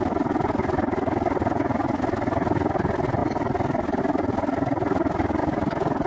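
Steady rushing and rumbling noise of a moving bicycle ride, picked up by a camera carried on the bike, with no distinct events.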